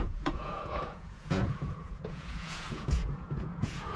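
A few light clicks and rubbing sounds as the switches on a motorhome's wall control panel are handled, with no motor running yet.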